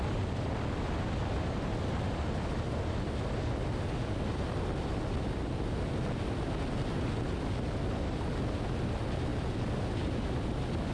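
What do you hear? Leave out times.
Steady road and wind noise from a 2018 Nissan Armada SUV driving, an even rumble and rush that does not change.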